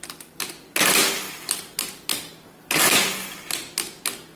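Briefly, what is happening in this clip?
Friden ACG electromechanical calculator running add cycles.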